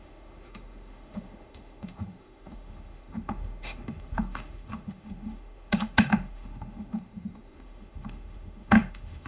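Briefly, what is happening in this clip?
Hand screwdriver driving wood screws into a wooden loom frame: quiet, irregular clicking and scraping of the bit and screw, with a few sharper knocks.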